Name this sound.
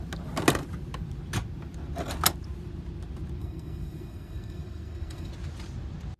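aircraft cabin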